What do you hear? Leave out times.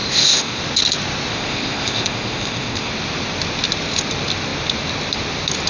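Via ferrata carabiners clinking and scraping along the steel safety cable in irregular short bursts, over a steady background hiss.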